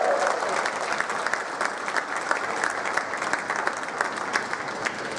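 Crowd applauding: many quick claps blending into a steady clatter that eases off a little.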